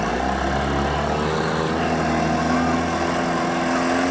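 An 8 hp outboard motor pushing the boat along, running steadily with its pitch slowly rising as it picks up speed.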